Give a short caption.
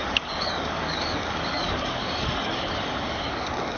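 A steady, loud rushing noise.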